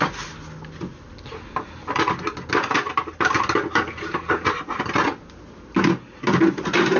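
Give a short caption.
Hard plastic parts of a Siemens EQ.300 automatic coffee machine clicking, knocking and rattling as the drip tray and coffee grounds container are slid back in and the door is pushed shut.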